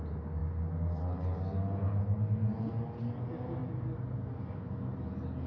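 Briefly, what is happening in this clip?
Inside a city bus held in traffic: a steady two-tone electrical hum over a low rumble.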